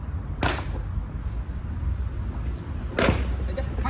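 Two sharp cracks about two and a half seconds apart over faint outdoor background. The second and louder one, with a brief ringing tail, is a bat hitting a baseball.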